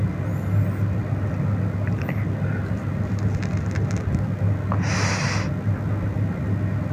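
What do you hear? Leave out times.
Steady low background hum and room noise during a pause in the narration.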